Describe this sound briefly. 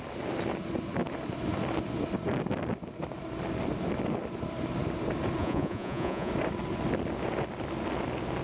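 Ultra Heavy-lift Amphibious Connector prototype's engines running steadily, under heavy wind noise on the microphone and breaking surf.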